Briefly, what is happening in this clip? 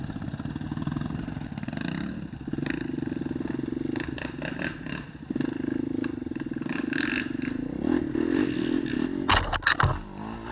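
ATV engine running under load through mud, its pitch rising and falling with the throttle. It comes with clattering knocks from the machine.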